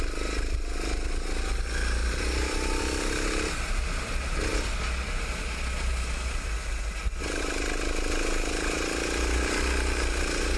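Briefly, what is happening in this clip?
Go-kart engine running hard, its pitch climbing in long rises and falling away several times as the driver lifts off for corners, with a constant low rumble underneath.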